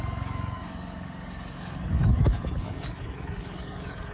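Petrol poured over an electric scooter catching fire: one sudden loud, low whoosh about two seconds in, after a low rumble that fades in the first second.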